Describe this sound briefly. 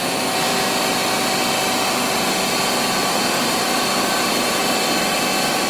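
Steady machine noise from equipment running in the room: an even hiss and hum with several fixed tones, a high whine among them, unchanging and without pulses or knocks.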